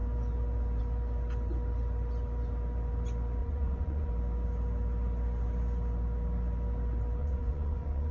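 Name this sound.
machine hum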